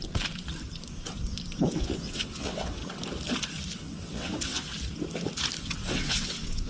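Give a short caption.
Irregular splashes and squelches of water and wet mud as workers dig out the waterlogged bed of a collapsed fish pond.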